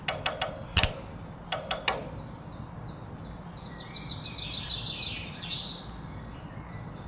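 Small birds chirping: a few short sharp calls, then a quick run of repeated high chirps for several seconds.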